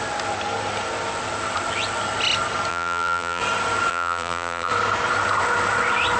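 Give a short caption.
Birds chirping in short high calls several times over a steady high-pitched buzz, while an approaching electric multiple-unit local train grows steadily louder.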